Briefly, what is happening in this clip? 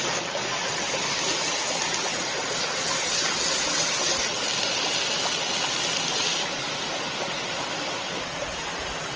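Steady rush of flowing stream water, an even hiss with no distinct events.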